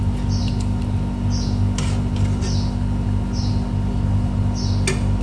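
A metal spoon stirring rice and broth in a pot, with a few light clicks against the pot, over a steady low hum. A short high chirp repeats about once a second.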